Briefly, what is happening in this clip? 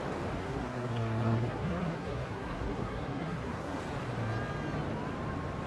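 Steady wash of waves and wind over the water, with the low hum of boat engines coming and going underneath.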